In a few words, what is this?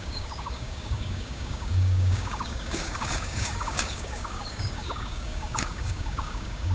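water splash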